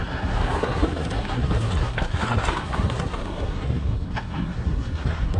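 Wind buffeting the microphone of a camera on a mountain bike riding fast down dry dirt singletrack, with tyres rolling on the dirt. Scattered sharp clicks and rattles from the bike jolting over bumps.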